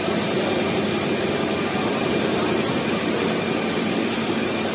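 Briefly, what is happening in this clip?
Richpeace roll-to-roll CNC heating-wire sewing machine running: a steady, unbroken mechanical running noise from its sewing head and gantry drive.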